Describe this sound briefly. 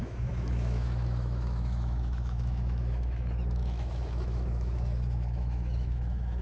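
A sportfishing boat's engine running with a steady low drone, with a hiss of wind and water over it.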